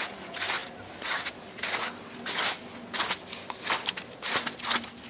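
Footsteps crunching through trampled snow at a steady walking pace, about one step every two-thirds of a second.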